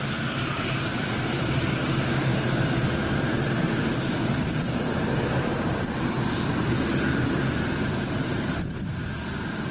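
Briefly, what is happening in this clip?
Boeing 747 freighter's four jet engines running at taxi power as it rolls past: a steady rushing roar with a high whine on top.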